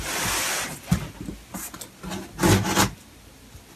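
A knife blade slicing through packing tape on a cardboard shipping box: a long scraping hiss in the first second, then shorter scrapes and bumps on the cardboard, with another stronger scrape near the end.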